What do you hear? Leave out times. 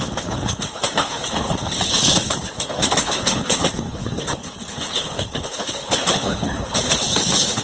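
Wheels of a passenger express train running at speed over the track, a continuous dense clatter of rail joints over the rumble of the coach, heard from an open coach doorway.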